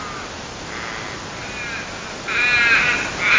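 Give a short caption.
Ravens calling, one caw after another.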